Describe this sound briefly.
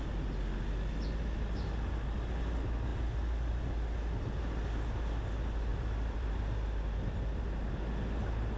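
Car driving on city streets, heard from the car itself: a steady low rumble of engine and tyre noise.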